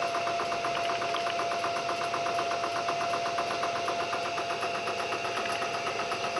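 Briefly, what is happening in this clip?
LG direct-drive washing-machine motor running as a generator, powered through an inverter from a 12-volt battery: a steady high whine with a rapid, even ticking over it.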